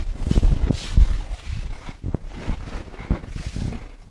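Bare feet stepping and stamping on judo mats during grip fighting, with the rustle of gi cloth: a quick, irregular run of soft thumps, the two loudest about a second in.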